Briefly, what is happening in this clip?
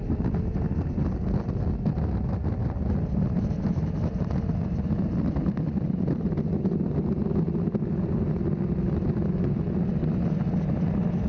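Honda CB1300's inline-four engine running steadily at highway speed, heard from a camera mounted on the bike, with wind buffeting the microphone.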